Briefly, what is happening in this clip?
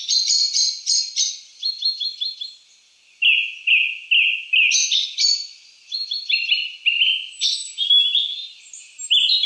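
Songbirds singing: runs of short, quickly repeated high chirps and trills, phrase after phrase, broken by a few brief silences.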